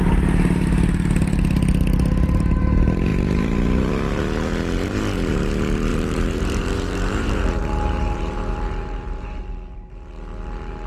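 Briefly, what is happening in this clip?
A vehicle engine running and revving.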